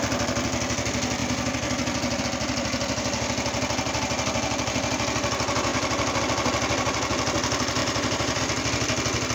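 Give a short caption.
Homemade garden tractor's engine running at a steady speed, turning a belt-driven Suzuki Bandit 1200 motorcycle alternator fitted to charge the battery.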